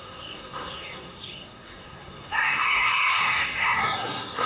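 A rooster crows once, loud, starting about halfway in and lasting about a second and a half, over faint short bird chirps.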